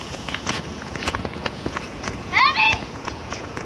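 Light scattered clicks and taps, like footsteps and handling of the phone, with a brief high-pitched child's cry about two and a half seconds in.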